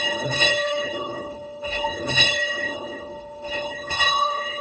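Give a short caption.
Church bell being rung.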